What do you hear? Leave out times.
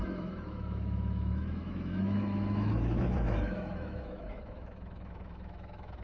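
Land Rover Discovery 1's 300Tdi four-cylinder turbodiesel engine working at low speed as the truck crawls over rock, revving up in bursts and easing off.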